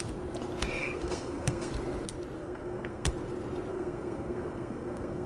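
Scattered faint clicks and scrapes of a steel .031-inch lock pick being worked into the tight PKS WC keyway of a BEST padlock, over a steady hum.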